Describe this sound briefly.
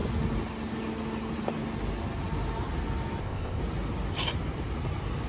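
Compact hydraulic excavator's diesel engine running steadily as it digs a trench and loads soil into a dump truck.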